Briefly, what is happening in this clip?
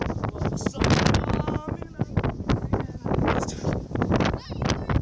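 Wind blowing across a phone's microphone, loud and uneven, dropping off briefly between gusts.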